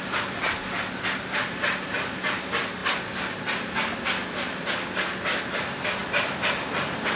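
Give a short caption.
Steam locomotive working hard as it approaches.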